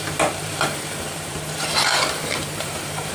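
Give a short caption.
Metal ladle stirring a thick spice masala in an aluminium pressure cooker.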